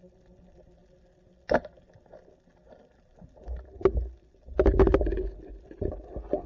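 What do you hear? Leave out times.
Underwater sound picked up by a submerged camera: a faint steady hum, a few sharp clicks and knocks spread through.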